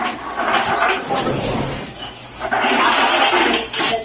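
Plastic monobloc chair being lifted and moved, scraping on the floor, with a louder scrape about three seconds in.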